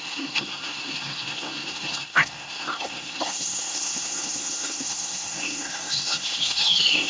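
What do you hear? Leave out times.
Garlic, onion and ginger frying in oil in a large aluminium pot, stirred with a metal ladle.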